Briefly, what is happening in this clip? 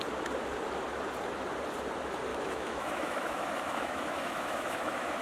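Shallow river rushing over rocks: a steady wash of flowing water.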